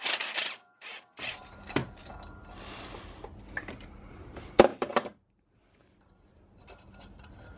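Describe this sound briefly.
Hand ratchet clicking in a run of about ten quick strokes, undoing the long Torx bolt that holds the drive belt tensioner to the engine block.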